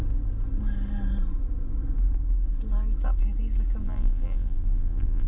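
Steady low road and engine rumble inside a car's cabin as it drives slowly, with a few brief murmured voices over it.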